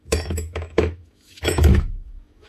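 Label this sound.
tool handling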